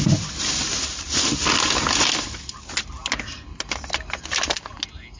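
Food packets and a glass jar being handled and rummaged through: irregular rustling with several light clicks and knocks.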